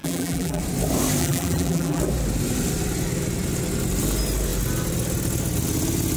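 Superbike engines running, with revs rising and falling, and people talking over them.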